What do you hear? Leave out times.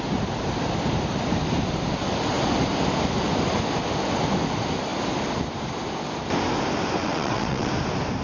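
Ocean surf breaking and washing in over the reef and shallows, with wind rumbling on the microphone.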